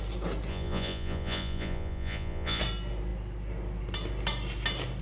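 Steel spoon clinking and tapping against a metal baking tin and the buns as butter is spread over them, a series of short, irregular clinks over a steady low hum.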